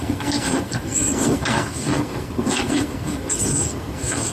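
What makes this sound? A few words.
leaves rubbing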